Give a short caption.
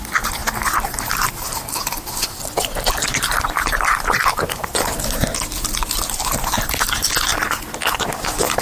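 A corgi chewing and crunching raw food, bite after bite, in runs with short pauses.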